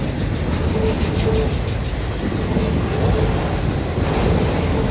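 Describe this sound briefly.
Freight train of autorack cars rolling past: a steady rumble and clatter of steel wheels on the rails. Over it, a short ringing tone repeats over and over, the grade-crossing bell.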